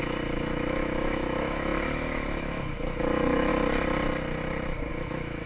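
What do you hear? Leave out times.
Beta 350 enduro dirt bike engine running at low, steady speed while riding a rough trail, with a few sharp knocks from the bike over the ground.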